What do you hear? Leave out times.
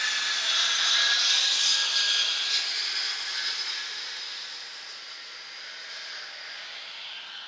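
Jet airliner flying overhead.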